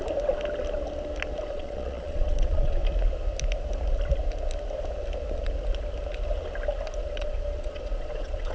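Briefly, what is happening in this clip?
Underwater sound picked up by a submerged camera: a steady drone and low rumble, scattered with clicks and crackles.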